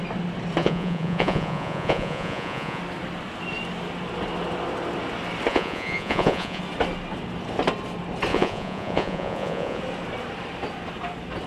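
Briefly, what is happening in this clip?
Excursion train's passenger cars rolling past, their wheels clicking over rail joints in irregular clicks, often in close pairs.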